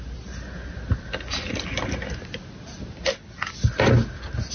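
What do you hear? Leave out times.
Stampin' Seal tape runner laying adhesive on cardstock, with cardstock handled and pressed on the table: an irregular string of short clicks and taps.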